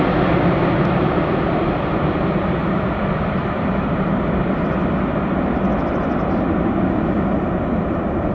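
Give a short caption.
Airbus A350-900 jetliner on final approach with its gear down, the steady roar of its Rolls-Royce Trent XWB engines at approach power.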